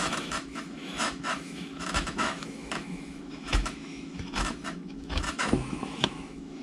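V tool cutting by hand into a wooden carving: a run of short scraping strokes as the blade is pushed through the wood, paring off chips.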